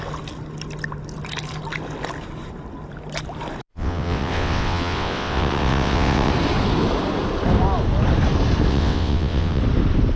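Light splashing and dripping as a small fish is let go by hand in shallow water; then, after a sudden cut about three and a half seconds in, wind buffeting the microphone and small waves breaking on a rocky shore, louder and steady.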